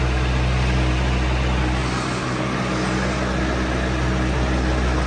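2002 Patton U2-1487 high-velocity fan running: a steady low motor hum under the even rush of air from its spinning blades.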